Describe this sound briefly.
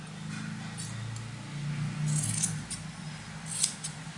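Scissors snipping through woollen yarn several times at irregular spacing, trimming a yarn pom-pom into shape, over a low steady hum.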